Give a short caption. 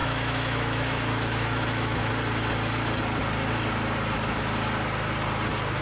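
Predator 212cc single-cylinder four-stroke engine running steadily.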